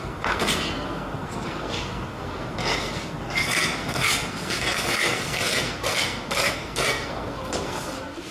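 Small wire brush scrubbing along the joints between floor tiles, clearing out mortar and dirt before grouting. Short rasping scrapes come about twice a second, starting about two and a half seconds in.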